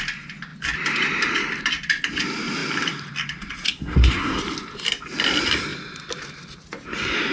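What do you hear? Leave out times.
Metal parts and hand tools being handled during ATV repair work: scattered light clinks and rattles.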